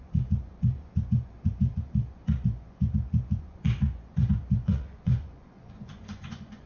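Typing on a computer keyboard: a quick, uneven run of keystrokes that stops about five seconds in.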